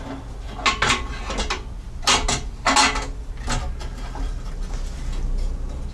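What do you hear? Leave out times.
Scattered sharp clicks and knocks of plastic trim and a plastic clip being handled and pushed into place around a car's radiator and condenser support.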